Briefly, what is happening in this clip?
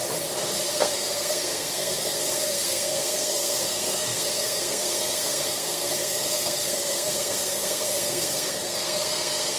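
Dental suction running steadily.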